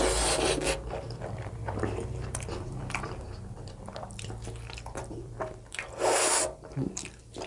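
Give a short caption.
Close-up eating sounds: a person chewing and biting through a meal of rice, dal and fried vegetables, with many small wet clicks and smacks.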